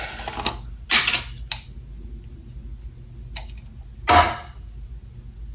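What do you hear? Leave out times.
A few sharp clicks and knocks, like small objects being handled and set down on a hard surface, with a brief rustle between them.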